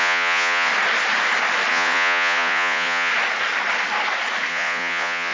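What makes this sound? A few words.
applause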